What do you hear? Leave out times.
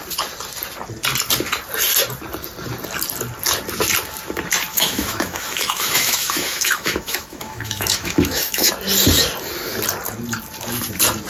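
Close-miked eating sounds: two people chewing and lip-smacking as they bite meat off chicken drumsticks and eat rice by hand, with many short, irregular wet clicks.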